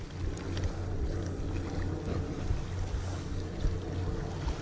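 Wind buffeting the microphone with a steady low rumble, over the wash of sea swell against rocks.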